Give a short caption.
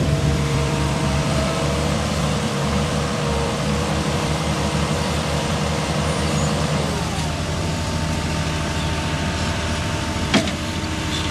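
Caterpillar skid steer loader's diesel engine running steadily as the machine drives and works dirt, its engine and hydraulic note shifting in pitch a few times.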